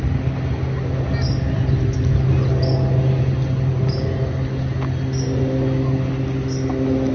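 Steady low engine hum, with a short high chirp repeating about once a second.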